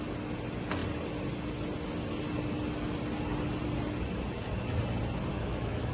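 Stretch film printing and winding machine running: a steady noisy mechanical hum with a held tone that fades out about four seconds in, and a single sharp click about half a second in.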